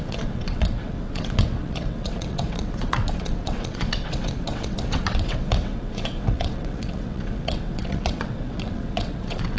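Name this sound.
computer keyboard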